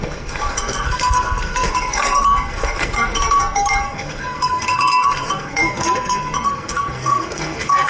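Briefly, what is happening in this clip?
Goats feeding on hung corn stalks: leaves rustle and crackle as they are pulled and torn, with goat bleats now and then. A steady high tone runs underneath.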